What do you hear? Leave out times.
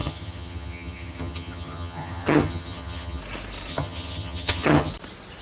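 Large kitchen knife striking a wooden chopping block.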